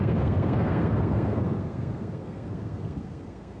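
Rumble of a large explosion dying away, loudest at the start and fading steadily over about three seconds.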